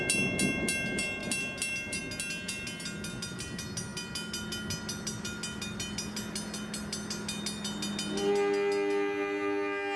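Railroad crossing bell ringing rapidly, about four to five strikes a second, while a diesel passenger train's rumble fades away. Near the end a locomotive air horn sounds one long chord.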